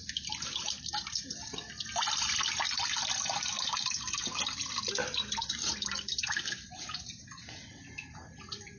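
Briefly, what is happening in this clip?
Coconut milk running and dripping through a plastic strainer into a bucket as grated coconut is squeezed by hand.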